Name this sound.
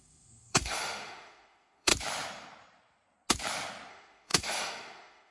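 rifle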